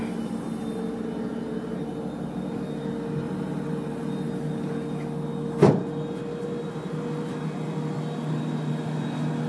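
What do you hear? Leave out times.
2005 tow truck's engine and rollback bed hydraulics running steadily with a constant tone, while the bed and winch are worked to unload a vehicle.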